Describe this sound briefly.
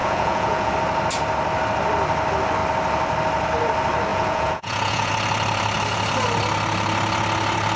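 Vehicle engines idling steadily, with the sound changing abruptly several times as the footage cuts between shots. In the later shots this is a fire department ambulance's engine idling.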